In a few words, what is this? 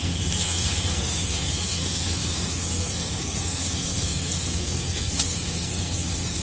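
water jet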